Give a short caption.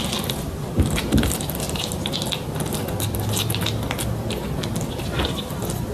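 Silicone spatula stirring a thick batter of grated zucchini, carrot, egg and flour in a glass bowl: faint, irregular wet squelching and scraping.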